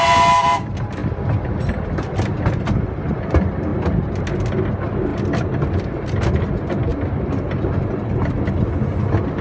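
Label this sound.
steam train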